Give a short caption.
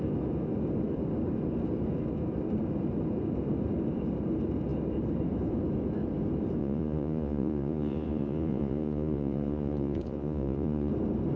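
Steady cabin noise inside an Airbus A319 climbing after takeoff: the engines at climb power and the rush of air over the fuselage make a loud, even drone, heard from a window seat by the wing.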